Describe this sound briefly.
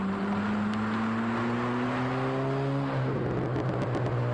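Hyundai Accent with a straight-piped exhaust accelerating past, its engine note climbing steadily as it nears.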